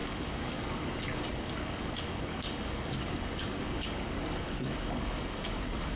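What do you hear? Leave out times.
Metal fork clicking and scraping against a salad bowl while eating.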